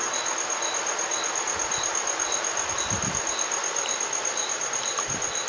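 Insects chirping: a steady, fast, high-pitched trill with a lower chirp repeating about twice a second.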